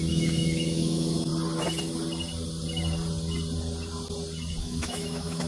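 Insects chirping in short repeated high notes over a steady low hum.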